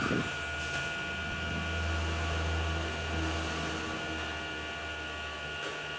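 Steady electrical hum and hiss of the recording setup, with a low drone that drops out about five seconds in and a couple of faint clicks near the start.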